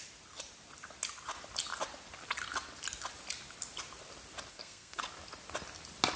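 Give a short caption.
Close-up eating sounds: a person chewing food, with many short clicks and smacks of the mouth.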